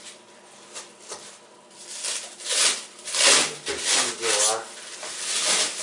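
Plastic packaging wrap crinkling and rustling in repeated bursts as wrapped parts are handled and pulled out of a cardboard box.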